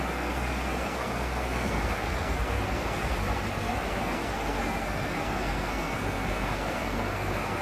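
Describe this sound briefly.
Mountain river rushing over boulders: a steady, even rush of water with a deep rumble underneath.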